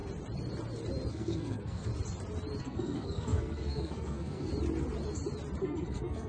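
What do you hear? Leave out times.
A flock of white release doves (homing pigeons) cooing together, many soft warbling coos overlapping into a continuous murmur.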